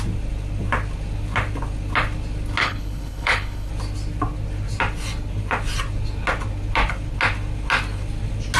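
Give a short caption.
Knife striking a wooden or plastic cutting board in slow, uneven chops, dicing vegetables into cubes.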